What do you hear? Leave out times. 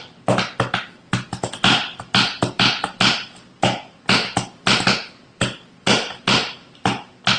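Empty soda bottle struck repeatedly against a knee, played as a hand percussion instrument: sharp taps in a quick, uneven rhythm, with a couple of brief pauses.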